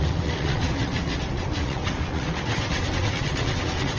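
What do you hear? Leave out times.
Fingertips scrubbing shampoo-lathered wet hair: a steady rubbing made of many quick strokes.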